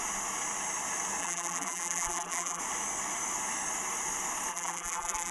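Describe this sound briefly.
Cooking gas torch burning with a steady hiss as its flame heats a small steel part for bluing, bringing it up through the temper colours.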